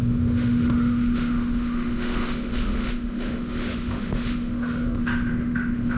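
Room tone: a steady low hum over a low rumble, with faint soft rustles and a single sharp click about three and a half seconds in.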